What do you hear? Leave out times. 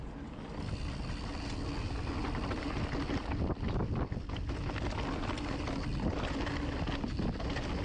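Wind rushing over the microphone and a mountain bike's tyres rumbling on a dirt trail, with frequent knocks and rattles as the bike runs over bumps.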